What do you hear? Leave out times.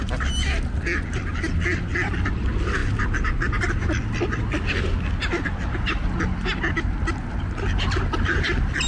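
Geese and ducks calling close by: frequent short honks and quacks overlapping one another, over a steady low rumble.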